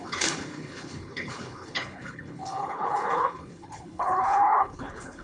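A chicken calling twice, two drawn-out calls about a second apart, the second one shorter and louder, with a sharp knock about half a second in.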